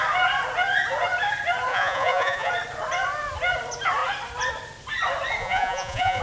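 A pack of beagles baying in full cry on a running rabbit: many voices calling over one another without a break, easing off briefly a little past four and a half seconds in.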